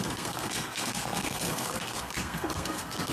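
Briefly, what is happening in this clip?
Ferrets scrambling in and around a clear ribbed plastic hose.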